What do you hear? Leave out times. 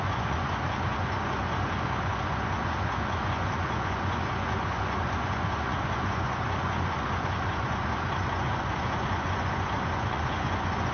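Heavy truck engine idling steadily, with a constant low hum.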